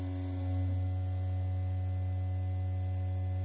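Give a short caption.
CNC vertical mill roughing an aluminium block with an indexable milling cutter under flood coolant: a steady cutting hum with several held tones.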